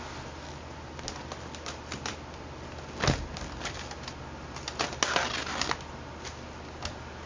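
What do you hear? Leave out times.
Kitchen work over a steady low hum of equipment: scattered light clicks and knocks of a whisk and utensils against a stainless steel pot of tomato sauce and metal baking trays.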